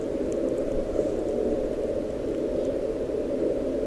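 Elecraft K3 receiver audio on the 40-meter band: steady band-noise hiss through a narrow CW filter, muffled with the highs cut off, and no Morse signal keying, a gap between transmissions.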